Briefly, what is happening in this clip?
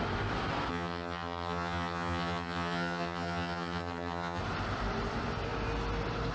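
City buses and street traffic driving past: steady engine and tyre noise with a low rumble.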